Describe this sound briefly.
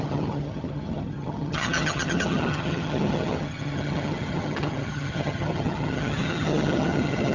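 Triumph Bonneville T120 parallel-twin engine running at low revs as the motorcycle creeps across a parking lot, with strong wind buffeting the microphone.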